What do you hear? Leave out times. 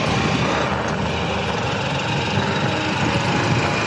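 Motorcycle riding along a road: a steady engine drone with wind and road noise rushing over the microphone.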